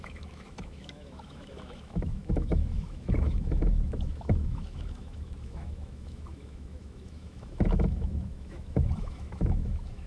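Sea kayak being paddled on calm water: paddle strokes dipping and splashing, with low thuds knocking through the hull, in two spells with a quieter stretch in the middle.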